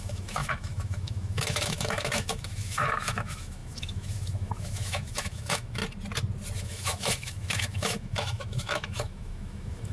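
Cards being shuffled and handled by hand: soft, irregular flicks, riffles and taps of card stock, with a faint low hum underneath.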